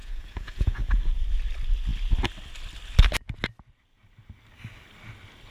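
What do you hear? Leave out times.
Camera handling noise: heavy rumbling and rubbing with several sharp knocks.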